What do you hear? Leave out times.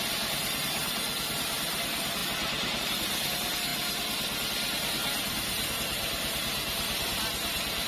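Engine-driven mobile bandsaw mill running steadily while its blade saws lengthwise through a hard, heavy acacia log.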